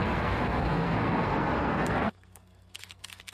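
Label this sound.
traffic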